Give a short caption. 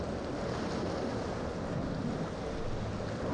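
Rough-water waves and surf rushing and breaking, with wind buffeting the microphone and boat engines running low underneath at times.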